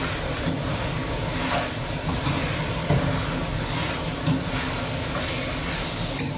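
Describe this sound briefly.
Cubes of sweet potato jelly and scallions sizzling in oil in a wok while a spatula stirs and scrapes them.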